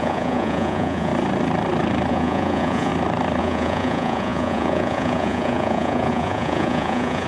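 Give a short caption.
Single-engine turbine helicopter running on the ground with its rotor turning.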